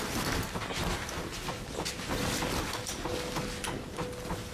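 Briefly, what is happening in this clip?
Rustling and irregular clicks and knocks of a loaded bag and its straps being handled and fitted onto a person's back. A faint steady hum comes and goes under it.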